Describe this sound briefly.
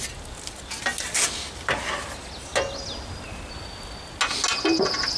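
Scattered clicks and knocks of a benchtop planer's plastic dust hood, metal parts and hand tools being handled and set down.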